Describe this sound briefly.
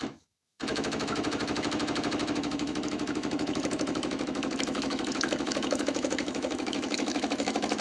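Bosch Tassimo Suny coffee machine's pump running with a steady, rapid pulsing buzz, pushing descaling solution through the brew head in one of the cleaning phases of the descaling programme.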